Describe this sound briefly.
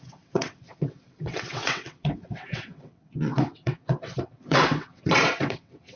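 Plastic wrap and a cardboard sleeve being crinkled, torn and pulled off a hockey card tin by hand: irregular crackles and rustles.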